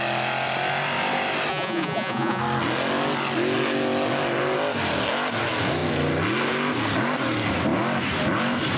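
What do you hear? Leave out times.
Mega truck engines running wide open, their pitch climbing and falling again and again as the trucks race over the dirt.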